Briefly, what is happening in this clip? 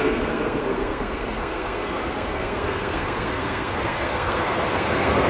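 Airbus A321 jet airliner on its takeoff roll.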